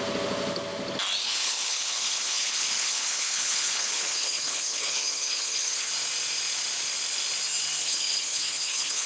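Angle grinder with a toothed cutting disc spinning and cutting into a piece of wood: a rough, hissing grind over a steady motor whine. It starts about half a second in, after a steady hum.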